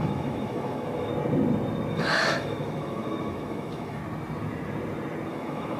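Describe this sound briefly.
Steady low rumbling background noise.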